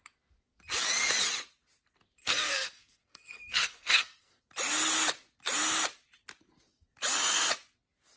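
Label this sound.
cordless drill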